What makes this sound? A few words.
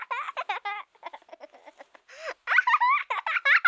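laughter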